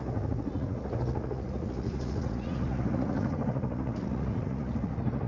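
A pair of helicopters flying over, their rotors beating loudly and steadily.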